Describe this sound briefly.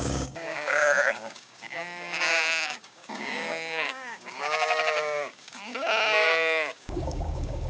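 A string of different farm-animal calls edited back to back, each clip cutting abruptly to the next.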